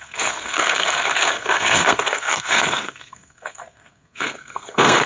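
Dry fallen leaves rustling and crunching in irregular bursts as they are handled and stepped in, with a quiet gap about three seconds in and louder crunching near the end.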